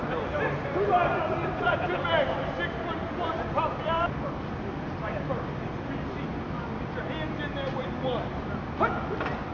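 Indistinct voices of players and coaches talking and calling out across the practice field, over a steady low hum, with one sharp smack about eight and a half seconds in.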